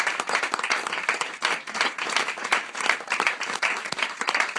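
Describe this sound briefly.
A small group applauding.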